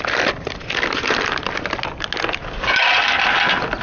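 MRE food pouch crinkling and crackling as it is torn open and handled, then nuts and raisins spilling out onto a stainless steel tray about three seconds in.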